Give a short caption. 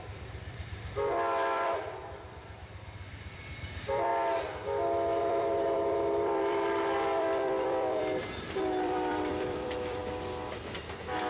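Amtrak GE P42DC diesel locomotive sounding its multi-tone air horn in a series of blasts.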